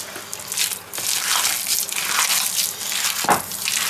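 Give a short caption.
Hands kneading a moist, crumbly apple, marzipan and oat-flake mixture in a stainless-steel bowl: irregular squishing and rustling.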